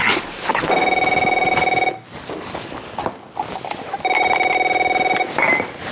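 Mobile phone ringing, two rings of about a second each, about three seconds apart. Between the rings comes rustling and clatter from the handbag it is being searched for in.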